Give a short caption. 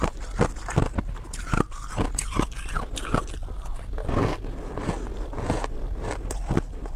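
Close-miked crunching of buckwheat reshaped ice (shaved ice packed into a block and refrozen) as it is bitten and chewed: a quick, irregular run of sharp crunches.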